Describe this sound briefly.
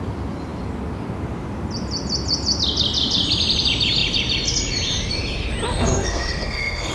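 Birds chirping over a steady background hiss.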